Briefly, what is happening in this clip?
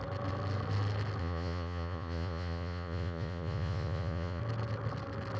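Motorcycle engine running steadily at cruising speed, its low hum rising and falling a little in pitch, over a rush of wind and road noise.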